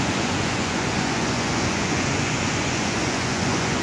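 A large waterfall plunging into a pool: a steady, loud rush of falling water.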